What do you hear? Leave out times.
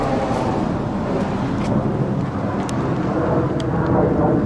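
Military aircraft passing overhead.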